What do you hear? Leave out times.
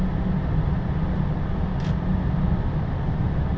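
Steady loud rumble and rush inside an Airbus A320's cockpit as the airliner rolls along the runway on its landing rollout, heaviest in the low end. A few faint sharp clicks sound here and there.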